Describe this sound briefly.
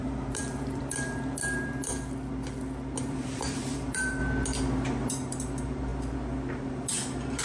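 Chopsticks and a utensil clicking and clinking against ceramic noodle bowls while seasoning is stirred into instant noodles.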